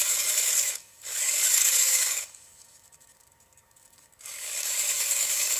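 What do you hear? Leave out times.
RC crawler's brushed 540 motor driving the two-speed transmission and axles in short throttle bursts, wheels spinning free, giving a loud whirring gear whine. It comes in four pairs of bursts, with a few short clicks between them. The owner thinks the gears sound too loud and not right, though the gear mesh looks good.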